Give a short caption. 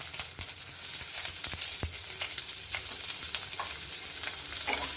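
Chopped onion sizzling as it hits hot oil in a non-stick kadhai and frying steadily, with scattered clicks of a metal spoon stirring against the pan.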